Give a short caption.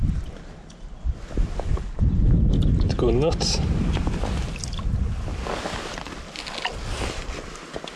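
Water sloshing and splashing around a wading angler's hand and legs in a shallow stream, in two spells of irregular low rumble.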